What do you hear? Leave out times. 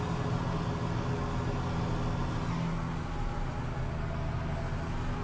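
John Deere 6930 tractor's six-cylinder diesel engine running steadily while pulling a Väderstad Cultus 350 cultivator.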